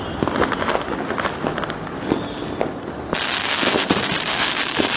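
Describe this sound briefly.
Fireworks and firecrackers going off across a city: an unbroken, irregular rattle of bangs and pops.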